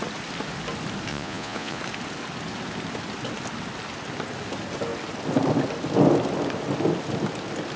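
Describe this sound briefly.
Steady rain falling on garden foliage, with low rumbles of thunder rolling in a few times.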